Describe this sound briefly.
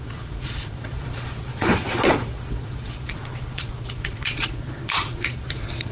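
Scissors snipping the wire twist ties that hold plastic toy figures to a cardboard package tray.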